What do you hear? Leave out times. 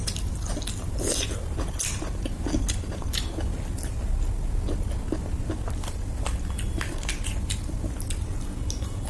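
A person chewing and biting food, with scattered crisp crunches.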